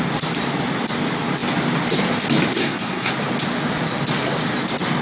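Dogs' claws clicking and skittering irregularly on a hard floor as two dogs play, with one louder knock about two seconds in.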